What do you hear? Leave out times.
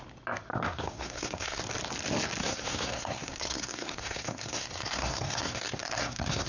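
Clear plastic shrink-wrap being torn and peeled off a Blu-ray case, crinkling and crackling.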